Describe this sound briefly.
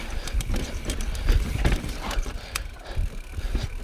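Transition Sentinel mountain bike ridden over rocky slickrock singletrack: tyres rolling and knocking over rock, with chain and frame rattling as many sharp clicks.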